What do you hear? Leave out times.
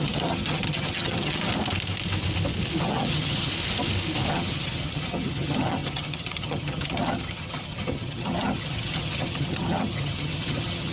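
Rain falling on a car's windshield and roof, heard from inside the cabin: irregular drop taps over a steady hiss and a constant low rumble.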